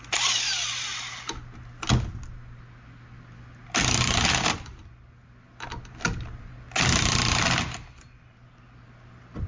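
Cordless drill/driver spinning a socket on the top nut of a shock absorber's piston rod in three short bursts, about half a second in, around the middle and a few seconds later, with a brief blip between the first two. The rod turns along with the nut, so the nut won't tighten.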